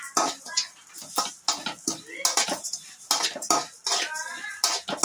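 A spoon scraping and clicking against a metal kadai while stirring whole spices (cumin, coriander seed, fennel) and rice as they dry-roast, with the seeds rustling. The clicks and scrapes come irregularly, one stroke after another.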